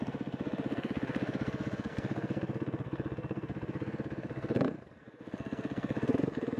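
KTM EXC-F 350 single-cylinder four-stroke enduro engine running at low revs with an even pulsing beat as the bike is ridden. It rises briefly about four and a half seconds in, dips as the throttle closes, then gives two short throttle blips near the end.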